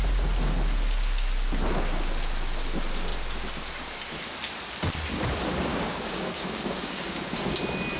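Heavy rain pouring down, with a deep rumble of thunder at the start that dies away over about three seconds, and a sudden crack about four and a half seconds in.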